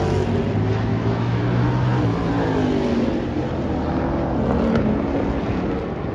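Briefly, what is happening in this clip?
Race car engines running hard around an oval track during test-and-tune laps, the engine notes rising and falling again and again as the cars accelerate and pass.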